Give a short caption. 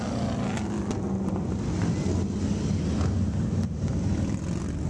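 A stream of Harley-Davidson V-twin cruiser motorcycles riding past one after another, their engines running loud and steady.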